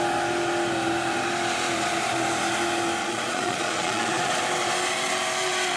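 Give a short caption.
Mud truck engine revving hard under load as its tractor tires churn through the mud.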